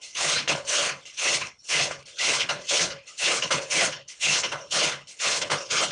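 Hand-turned flywheel chaff cutter chopping green fodder for a buffalo: its blades slice through the stalks in a steady rhythm of swishing crunches, about two a second.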